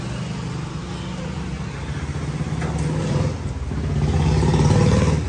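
Roadside traffic with a steady engine hum, as a motor vehicle passes close by, loudest about four and a half seconds in before fading.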